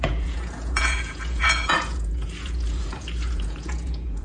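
Silicone spatula mixing a mayonnaise-dressed pasta and vegetable salad in a glass bowl: irregular, soft, wet stirring strokes, with a few sharper scrapes in the first two seconds.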